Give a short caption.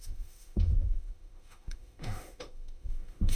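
A quick run of sharp metal taps, a hammer striking a socket held against the Kubota B7100's gearbox housing to drive a part into its bore.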